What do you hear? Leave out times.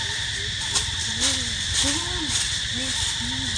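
Steady insect drone in the forest, a continuous high buzz on two even pitches.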